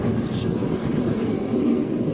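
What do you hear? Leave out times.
Rhaetian Railway Bernina line train running, heard from a carriage window, with its wheels squealing on a curve.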